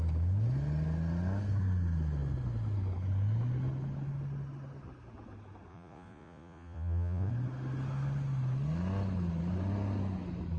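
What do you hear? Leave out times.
Jeep Wrangler TJ engine revving hard under load on a tow strap, straining to pull a stuck semi truck out of snow and failing. It comes in three long pulls, each climbing in pitch and falling back.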